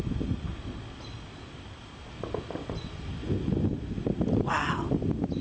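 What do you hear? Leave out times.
Thunder rumbling low from a thunderstorm, swelling and fading in long rolls.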